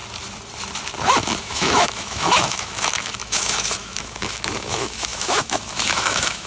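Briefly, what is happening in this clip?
Fabric first-aid pouch being packed and zipped shut: faint rustling of packets going back in and a zipper pulled closed in several short strokes.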